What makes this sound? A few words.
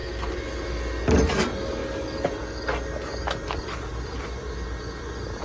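metal parts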